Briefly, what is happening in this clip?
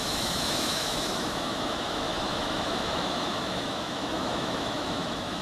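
Heavy ocean surf surging and crashing into a rocky limestone inlet: a continuous rush of churning water that swells louder several times.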